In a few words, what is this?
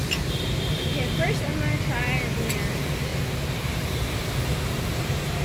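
traffic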